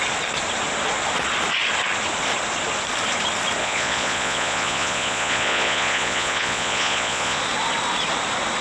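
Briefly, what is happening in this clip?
Chickens clucking, with chirping throughout and a few short sharp calls.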